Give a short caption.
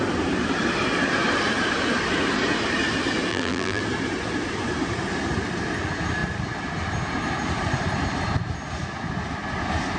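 Freight train passing close, hauled by two Siemens Vectron electric locomotives.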